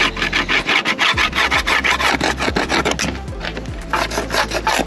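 Plastic ski scraper rubbed quickly back and forth along the ski's edge, about four strokes a second, breaking away the hardened wax there; the strokes turn softer near the end.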